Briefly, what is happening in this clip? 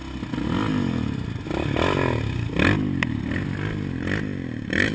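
Quad ATV engine idling.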